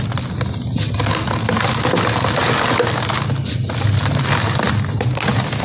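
Dry, dusty sand-cement balls crunching and crumbling in bare hands, with a constant gritty crackle and several sharp cracks as chunks break apart, the loudest about one and a half and four and a half seconds in. Loose sand and grit pour from the fingers into the tub. A steady low hum runs underneath.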